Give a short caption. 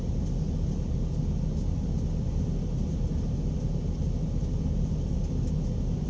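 Steady low rumble of a passenger bus heard from inside the cabin, with an engine hum running underneath.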